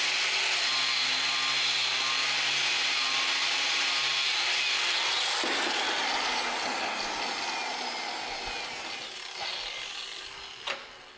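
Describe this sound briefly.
Corded angle grinder with a red disc grinding stuck-on old gasket material off a metal part held in a vise.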